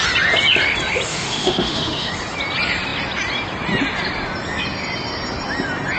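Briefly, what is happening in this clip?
Birds chirping repeatedly in the background, with a few light taps and rubs from a cardboard box being handled and opened.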